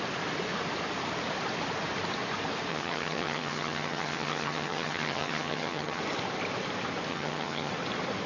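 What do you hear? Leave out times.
Shallow forest stream running over mossy rocks.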